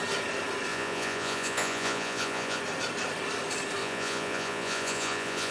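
Fakir stand mixer's electric motor running steadily, beating a sablée shortcrust dough in its steel bowl. It gives an even hum with faint clicks throughout.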